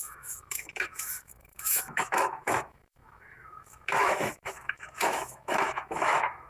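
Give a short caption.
Gloved hands handling a small plastic electric water pump and its cord on a tabletop: irregular rubbing and scuffing with light knocks and clicks of the plastic casing.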